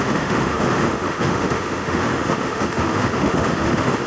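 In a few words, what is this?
motorcycle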